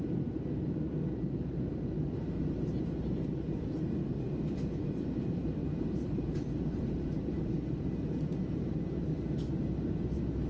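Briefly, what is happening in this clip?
Airbus A321-200 cabin noise in flight, heard from a window seat: a steady, dense low rush of the engines and airflow.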